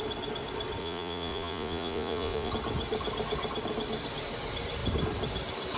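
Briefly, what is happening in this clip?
Metal lathe running, its cutting tool turning a forged steel truck axle spindle.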